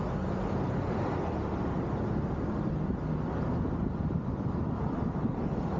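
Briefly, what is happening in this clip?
Car driving along a city street.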